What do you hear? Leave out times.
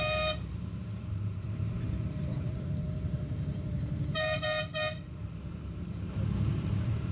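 Steady low rumble of a moving vehicle heard from inside the cabin, broken by a vehicle horn.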